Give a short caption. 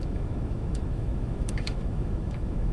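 Scattered light clicks and taps of hands handling small metal parts at a throttle body's idle air control valve.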